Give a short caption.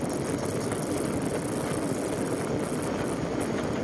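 Motorcycle riding at a steady speed: wind rushing over the microphone and road noise, with the engine running underneath without changes in speed.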